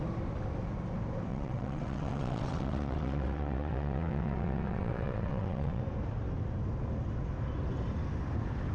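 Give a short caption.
Ride-along sound of a Yamaha R15M motorcycle: steady engine and wind rumble.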